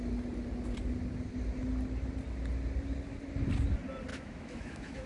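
A car's engine rumbles with a steady hum. The rumble swells near the end and then drops away about four seconds in, leaving a quieter background hiss.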